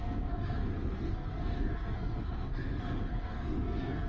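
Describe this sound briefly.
Steady wind buffeting the microphone with road noise from a racing bicycle ridden at speed, and a steady high hum running through it.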